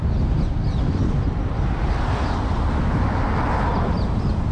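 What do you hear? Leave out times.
A car driving along a road: a steady low rumble of tyres and engine with wind noise on the microphone.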